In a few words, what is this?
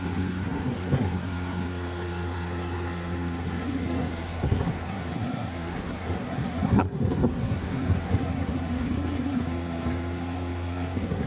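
excavator engine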